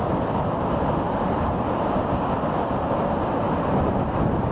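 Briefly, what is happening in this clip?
Rough sea.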